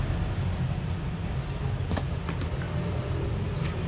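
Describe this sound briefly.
A motor vehicle engine running in the background, its pitch rising and falling, with a few light clicks through it.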